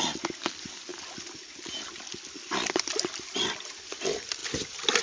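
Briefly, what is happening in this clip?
German shepherd swimming through a fast, muddy stream: water splashing and sloshing around it, with short breathy sounds from the dog now and then.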